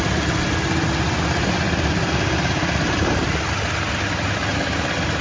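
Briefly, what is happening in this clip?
Heavy diesel truck engines running steadily, with a deep low rumble and road and tyre hiss, from Mercedes-Benz heavy-haul tractor units moving a convoy at low speed.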